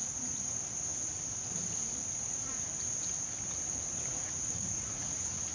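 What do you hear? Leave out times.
Insects droning: a steady, high-pitched shrill tone held without a break.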